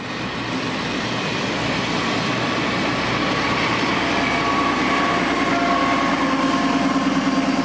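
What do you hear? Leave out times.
Diesel railcar hauling a train of passenger coaches, its engine running and the coach wheels rolling along the track.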